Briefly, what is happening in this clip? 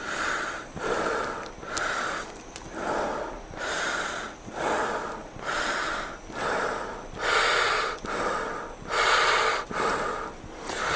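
A person breathing deeply and rapidly through an N95 respirator inside a plastic-bag hood.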